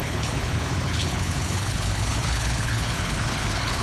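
Steady low rumble of a motor vehicle engine running in nearby street traffic, with a couple of faint ticks in the first second or so.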